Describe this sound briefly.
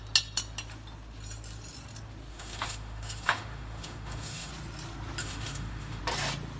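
Bricklaying: steel trowels scraping mortar and tapping bricks.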